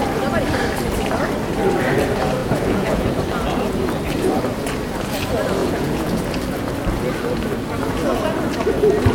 Yoyogikamizonochō, Shibuya-ku, Tōkyō-to, Japonia - Meiji Jingu
Meiji Jingu during the last day of the year. Recorded with Zoom H2n